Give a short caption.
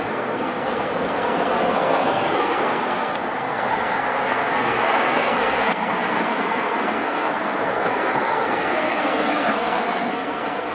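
Road traffic.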